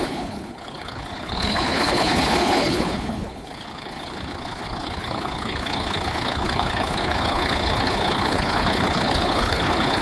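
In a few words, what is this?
diesel engine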